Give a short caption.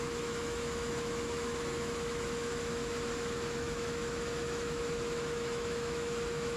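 Pressure blast cabinet blasting aluminum oxide at 85 PSI: a steady, even hiss of compressed air and abrasive from the nozzle, with a steady mid-pitched tone under it.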